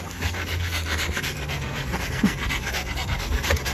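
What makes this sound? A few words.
dog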